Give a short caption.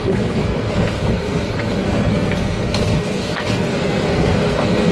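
Road and tyre noise heard inside a moving Tesla Model 3's cabin.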